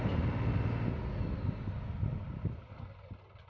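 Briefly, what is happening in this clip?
Tractor's diesel engine running hard, powering the infielder's hydraulic tipping.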